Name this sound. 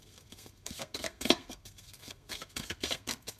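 playing cards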